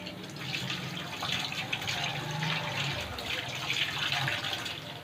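Sinigang broth with a salmon head boiling in a pot: a steady fizz of many small bubbles, with a low hum underneath.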